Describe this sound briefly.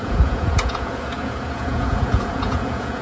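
Scattered small metallic clicks and clinks of a socket wrench and chainsaw parts being handled during reassembly, in a few brief clusters over a faint steady hum.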